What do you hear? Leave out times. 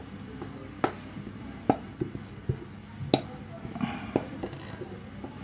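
Irregular light knocks and taps as a ceramic mixing bowl is held upside down and handled to work sticky bread dough out onto a floured mat.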